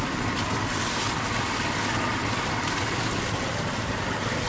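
Outboard motors of small boats running steadily at a distance, a low even drone, with wind on the microphone.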